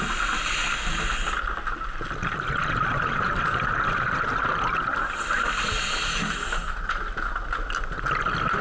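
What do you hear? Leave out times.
Scuba diver breathing underwater through a regulator.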